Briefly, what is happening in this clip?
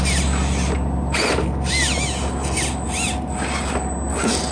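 A Redcat Gen8 1/10-scale electric RC rock crawler works slowly over rocks. Its motor and gears whine, rising and falling in pitch as it climbs. Tyres scrape and grind on the rock, with scattered sharp clicks and knocks.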